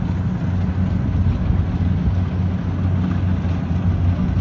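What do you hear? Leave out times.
Kubota rice combine harvester running steadily as it cuts, a low engine hum that grows louder as the machine comes closer.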